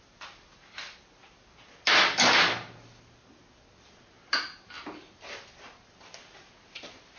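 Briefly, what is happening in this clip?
Hand tools working on a Kawasaki KX250F engine during teardown: scattered metal clicks and clinks.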